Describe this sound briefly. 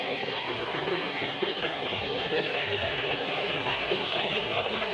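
Water gushing steadily from a solar-powered tubewell's outlet pipe into a concrete channel, a constant rushing noise.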